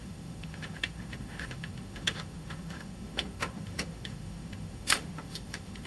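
Light metallic clicks and taps of AK-47 parts being handled in the receiver as the safety lever is fitted, with a quick run of louder clicks about six seconds in.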